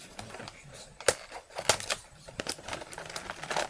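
Scissors snipping at sellotape on a cardboard toy box, with irregular sharp clicks of the blades and rustling of the packaging; the loudest clicks come about a second and a half and two seconds in.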